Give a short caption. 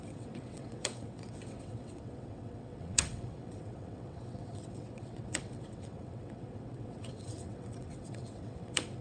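Flat red paper fraction pieces being slid and set down on a board by hand, giving a handful of short sharp clicks spread out over a faint steady room hum.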